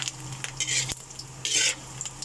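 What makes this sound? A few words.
stirring pan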